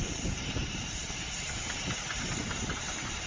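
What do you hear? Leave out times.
Crane truck's engine running to power the knuckle-boom crane while it holds a steel beam.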